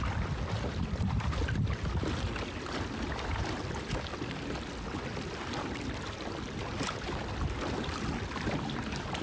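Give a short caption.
Lake water lapping and trickling against the hull of a moving pedal kayak, with scattered small ticks and splashes.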